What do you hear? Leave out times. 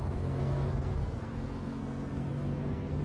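City street traffic on wet pavement: cars driving past with engines running and tyres hissing, swelling and fading as each passes.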